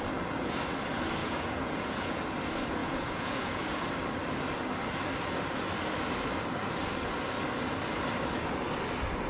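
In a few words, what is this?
machine drone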